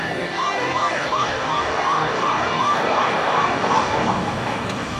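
Police car siren in a fast yelp, its pitch sweeping up and down about three times a second. It starts about half a second in and fades near the end.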